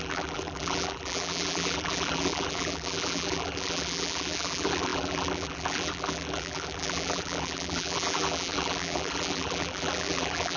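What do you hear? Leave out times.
Plastic bags rustling and crinkling as a white sack is pulled and handled out of a large green plastic bag, with irregular sharper crackles throughout.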